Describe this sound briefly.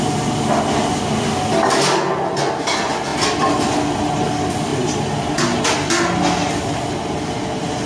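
A large aluminium pan of saffron water and rice boiling hard over a burner: a steady hiss and hum.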